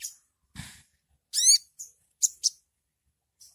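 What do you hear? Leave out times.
Olive-backed sunbird (sogok ontong) calling: a few scattered high chirps.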